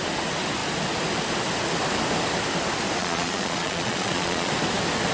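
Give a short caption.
Small waterfall spilling over a stone weir.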